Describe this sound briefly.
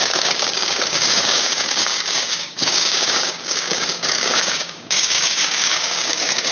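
Aluminium foil being crumpled and folded by hand, a continuous crinkling with a few short breaks.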